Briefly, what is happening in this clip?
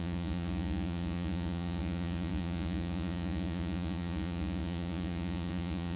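Low, steady electrical mains hum with a stack of even overtones, unchanging throughout, on an otherwise silent film soundtrack.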